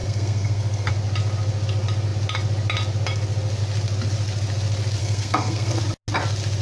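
Shredded cabbage and carrot frying in a pan, sizzling as a wooden spatula stirs and scrapes it, with a few sharp clicks of the spatula against the pan. A steady low hum runs underneath, and the sound cuts out for a moment near the end.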